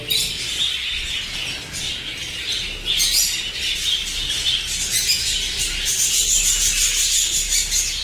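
A large flock of budgerigars chattering continuously while feeding, a dense, high-pitched twittering.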